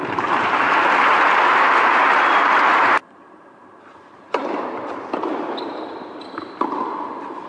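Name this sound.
tennis match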